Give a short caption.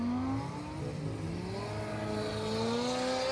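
High-performance car engines revving hard on a track, the pitch climbing and dropping again and again through gear changes and lifts off the throttle as cars accelerate and slow.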